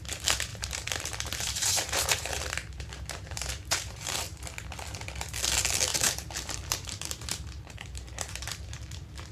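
Plastic wrapper of an ice cream sandwich crinkling as it is handled and opened, louder in two spells, around one and a half seconds in and around five and a half seconds in.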